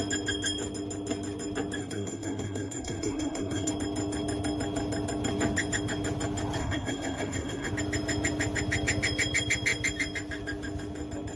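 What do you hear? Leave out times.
Small benchtop metal lathe running: a steady motor and gear whine with a fast, even ticking.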